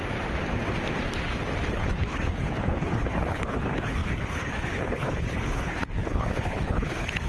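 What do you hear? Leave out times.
Steady rain falling on a flooded street and its standing water, mixed with wind buffeting the microphone, with a few sharp ticks scattered through.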